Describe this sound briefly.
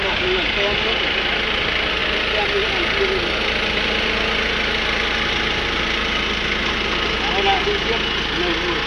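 A vehicle engine idling under a steady yard din, mixed with voices.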